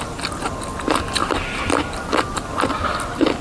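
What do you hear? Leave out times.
Chewing and biting of soy-braised donkey meat pulled from the bone.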